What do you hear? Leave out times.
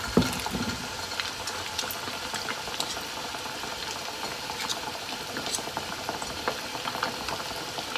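Spoonfuls of fish paste deep-frying in vegetable oil heated to about 170 °C in a small iron wok.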